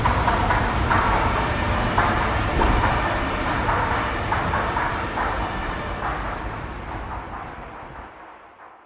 Rüttenscheid, Essen, Deutschland - essen, rüttenscheider str, subway station
In einer U Bahn Station. Der Klang der Rolltreppen. Gegen Ende ein Martinshorn das von der Straße herunterschallt.
Inside the subway station. The sound of the moving stairways.
Projekt - Stadtklang//: Hörorte - topographic field recordings and social ambiences